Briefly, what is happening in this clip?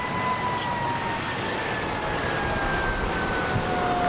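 Fire engine siren sounding a slow wail.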